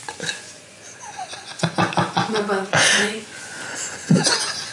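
Brief soft laughter and breaths, broken by a few sharp mouth clicks, after a near-quiet first second or so.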